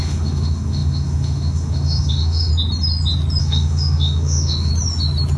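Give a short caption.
Small birds chirping over a steady low rumble.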